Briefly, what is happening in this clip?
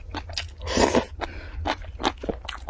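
Close-miked mouth sounds of a person eating: crunchy chewing and biting in quick, wet clicks, with a few longer slurps from a spoon. A steady low hum sits underneath.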